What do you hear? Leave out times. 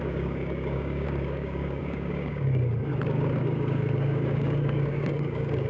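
Old Yamaha Vega underbone motorcycle's small single-cylinder four-stroke engine running steadily as it is ridden over a rough dirt track, with rattling from the bike over the bumps.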